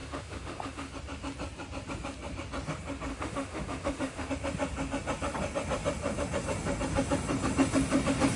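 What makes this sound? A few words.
steam train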